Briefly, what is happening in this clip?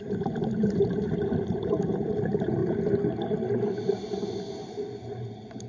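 Scuba diver breathing through a regulator underwater. Long bubbling, crackling exhales alternate with four short hissing inhales through the regulator in a regular breathing cycle.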